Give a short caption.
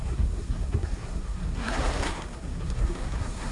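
Wind buffeting the microphone of a skier's action camera during a downhill run, a steady low rumble, with the hiss of skis scraping and carving on packed snow swelling at each of several turns.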